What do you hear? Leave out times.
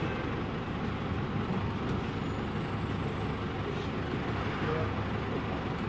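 An Otokar M-2000 minibus's air-cooled Deutz F4L912 four-cylinder diesel running steadily on the move, heard from inside the cabin along with road noise.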